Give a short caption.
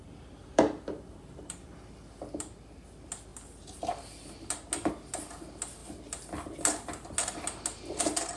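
Metal spoon stirring a thick peanut butter powder and casein protein dough in a stainless steel bowl: irregular clinks and scrapes of the spoon against the bowl.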